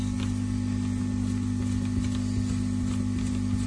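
Steady low electrical hum, with a few faint ticks from a screwdriver working a corroded screw on a metal antenna socket.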